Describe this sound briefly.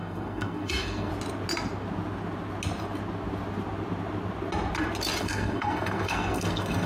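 Rusty steel parts of a disassembled Beretta Model 1934 pistol clinking against a glass baking dish and each other as they are set down in it one by one.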